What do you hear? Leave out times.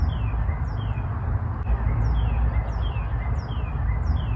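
Northern cardinal singing.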